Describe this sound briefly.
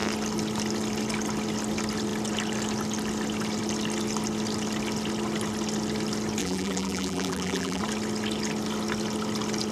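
Steady low electric hum with water trickling: the small pump and hoses circulating cooling water through a distillation condenser.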